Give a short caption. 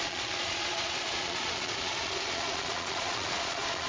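Rubber-tyred Paris Métro Line 1 train running at steady speed through a tunnel, heard from the driver's cab: a continuous rumble and rush of running noise with a faint steady whine.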